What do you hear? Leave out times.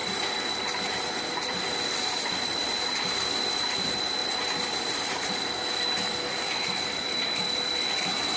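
Horizontal flow-wrap (pillow) packing machine running steadily, a continuous mechanical noise with a constant high whine and a fine rapid clatter.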